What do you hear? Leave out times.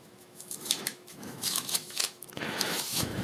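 Blue tape being peeled and pulled by hand off a small jewelry box: faint, irregular crackling and ripping in short spurts.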